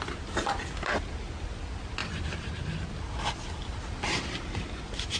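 Handling sounds of a disposable lighter and a stitched leather lighter case: two sharp clicks close together about half a second in, then faint scattered rubbing and scraping as the lighter is pushed into the case.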